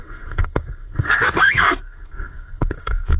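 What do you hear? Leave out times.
Dirt bike engine running, rising and falling in pitch over uneven riding, with a dense low rumble and many short knocks.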